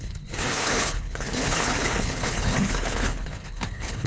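Dry fallen leaves crackling and rustling under the tyres of an RC rock crawler as it climbs over them, in a few bursts with short pauses.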